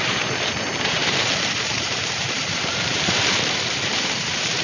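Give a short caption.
Segway X260 electric dirt bike riding at road speed: steady wind buffeting on the microphone with tyre noise.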